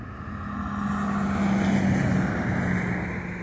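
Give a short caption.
An engine passing by.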